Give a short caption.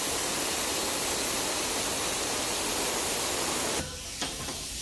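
Hypertherm Powermax900 plasma arc cutter cutting steel plate: a steady hiss of the arc and compressed air.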